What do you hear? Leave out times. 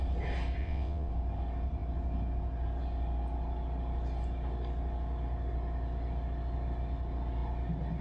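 MARTA rapid-transit railcar running at speed, heard from inside the car: a steady low rumble with a constant hum-like tone over it.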